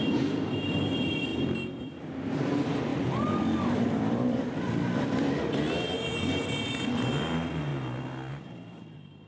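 Dirt bike engines running and revving as the bikes ride the course, the pitch rising and falling with the throttle. The sound fades out near the end.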